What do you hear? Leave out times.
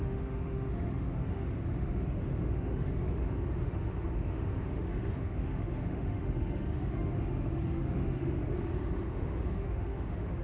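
Range Rover's engine and tyre noise heard from inside the cabin while cruising on a highway, a steady hum with a low engine note.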